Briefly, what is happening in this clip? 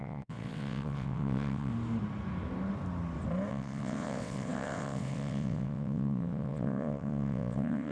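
BMW E30 rally car's engine revving hard, its pitch rising and falling over and over as the driver works up and down through the gears and lifts for corners.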